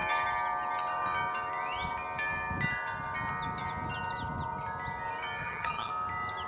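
Wind chimes ringing, many overlapping notes sustained at different pitches, with birds calling in short rising whistles a few times.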